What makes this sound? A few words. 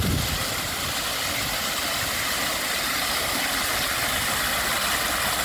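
water cascade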